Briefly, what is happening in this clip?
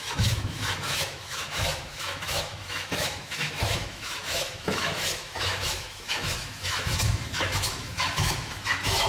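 Veritas bevel-up smoother, a cast-iron hand plane, pushed in repeated strokes across a wooden board, each stroke a short hiss of the blade slicing off a shaving.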